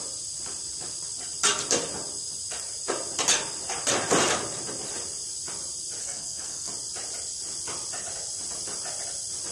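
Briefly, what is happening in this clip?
Hand tin snips cutting the edge off a ribbed steel roofing panel.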